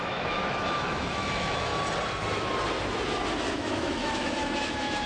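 Airbus A220 jet climbing away after takeoff, its Pratt & Whitney PW1500G geared turbofans running at high thrust: a steady jet roar with engine whines that slide down in pitch as the aircraft moves away.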